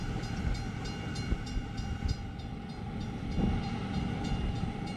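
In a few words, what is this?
miniature train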